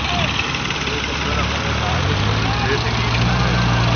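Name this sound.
diesel engine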